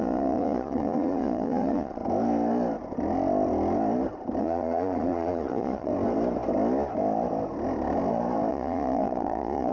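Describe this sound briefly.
KTM 300 XC-W's two-stroke single-cylinder engine revving up and down over and over as the dirt bike climbs a steep, rocky trail, with short dips where the throttle is eased.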